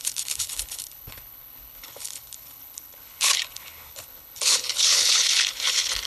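Crinkly rustling of wrapping as pieces from a box of costume jewelry are handled, in three bursts: one at the start, a brief one about halfway, and a longer, louder one over the last two seconds.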